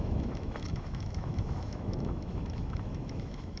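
Mountain bike rolling fast down a dirt forest trail: a continuous rumble of tyres over dirt and leaves, with wind buffeting the microphone and light rattling ticks from the bike.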